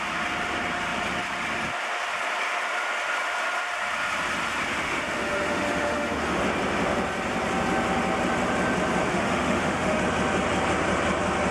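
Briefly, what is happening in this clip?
DE10 diesel-hydraulic locomotive pulling out with a ten-car train in tow.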